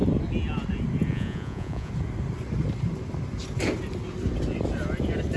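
Voices of people talking in the background over a steady rumble of wind on the microphone, with a single sharp click or knock about three and a half seconds in.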